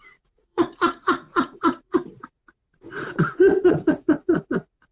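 Men laughing hard at a joke, in two bouts of rapid ha-ha pulses about four a second, the second bout louder.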